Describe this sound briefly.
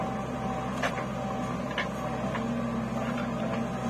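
JCB 3DX backhoe loader working: its diesel engine runs steadily under load while the backhoe arm and bucket give many sharp clanks and knocks at irregular intervals as it digs soil and dumps it.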